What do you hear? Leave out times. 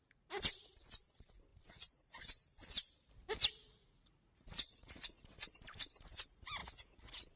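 Forest squirrel (tupai) call played as a hunting lure.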